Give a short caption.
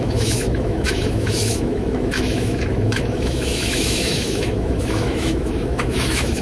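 Paintbrush scrubbing across paper in many short, irregular strokes as acrylic paint is brushed on, over a faint low hum.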